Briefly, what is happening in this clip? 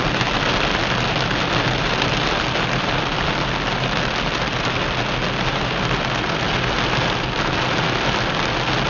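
Heavy rain hitting a car's roof and windshield, heard from inside the cabin as a steady, dense patter of drops.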